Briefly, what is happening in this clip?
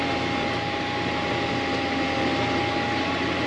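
Tractor engine running, heard from inside the cab.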